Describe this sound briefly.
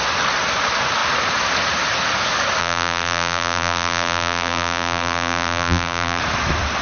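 Creek water running over a shallow rocky riffle, a steady rushing noise.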